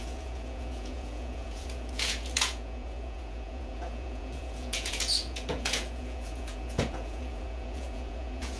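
Scattered rustling and light clicks of hard plastic graded-comic slabs and cardboard being handled and set down on a wooden table, with one sharp click about seven seconds in. A steady low hum runs underneath.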